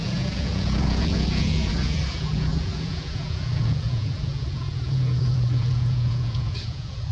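A loud, low rumbling drone with a steady hum, swelling about five seconds in and easing near the end.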